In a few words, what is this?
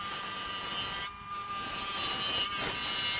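wood lathe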